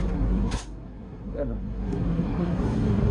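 Cocking handle of an airsoft MP5 SD9 replica being worked: two sharp clicks, the second and louder one just before half a second in. A steady low hum runs underneath.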